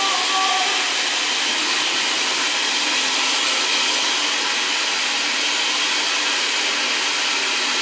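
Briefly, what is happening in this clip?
Cheap countertop blender running at full speed, blending frozen strawberries, a frozen banana and apple juice into a smoothie: a steady motor whir with the churn of the frozen fruit.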